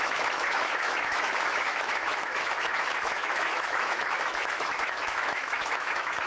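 A roomful of people applauding: dense, steady clapping from many hands at the close of a speech.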